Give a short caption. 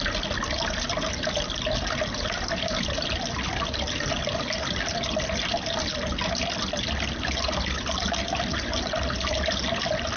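Aquarium water trickling and bubbling steadily, with many small crackles and drips.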